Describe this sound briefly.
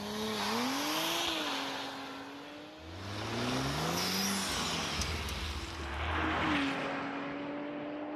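MTM-tuned Audi RS5-R's twin-turbo V6 revving hard again and again.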